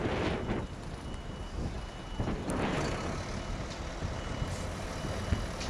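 Low rumble of large vehicle engines, such as coaches, with gusts of noise swelling and fading. A faint high-pitched reversing alarm beeps on and off.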